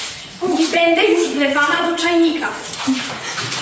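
A child's wordless, whining vocal sounds, wavering in pitch, lasting about two seconds from about half a second in.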